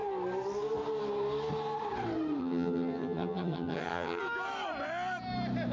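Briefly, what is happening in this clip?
Porsche 911 flat-six engine held at high revs while the car spins donuts, rear tyres squealing and smoking, the revs dipping briefly several times.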